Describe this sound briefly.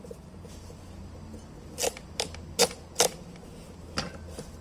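Kitchen knife cutting slits into the rind of a raw, hollowed-out pumpkin, each cut a sharp crunch.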